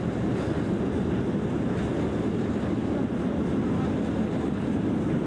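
Container freight train's wagons rolling past: a steady rumble of steel wheels on the rails.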